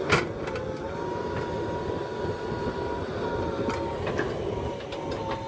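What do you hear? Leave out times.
JCB 3DX Super backhoe loader's four-cylinder diesel engine running under load with its hydraulics working the backhoe arm, a whining tone that wavers in pitch as the controls are worked. Occasional sharp knocks stand out over the steady machine noise.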